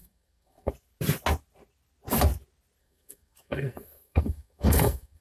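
Exit door handle of a McDonnell Douglas airliner being pulled and turned by hand: a series of short, irregular clunks and knocks, the loudest near the end.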